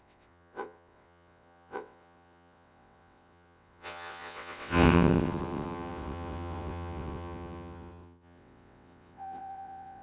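Two short horn chirps as the key fob is pressed, then the 2019 Dodge Challenger R/T's 5.7-litre HEMI V8 is remote-started: a brief crank, a loud flare as it catches, and a steady fast idle that cuts off suddenly. Near the end a cabin chime rings three times, about a second apart.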